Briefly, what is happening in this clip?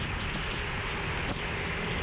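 Steady road and engine noise of a car being driven on a rain-wet road, a continuous rush of tyre noise with a low, even hum underneath.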